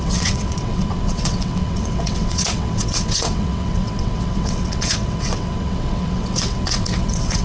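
Trading cards in rigid plastic toploaders clicking and sliding against each other as they are sorted by hand: a scatter of light clicks, the sharpest a little under two and a half and three and a half seconds in, over a steady low hum.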